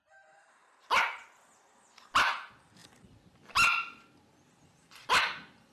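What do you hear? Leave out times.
Dogs barking: irregular barks, often two or three close together.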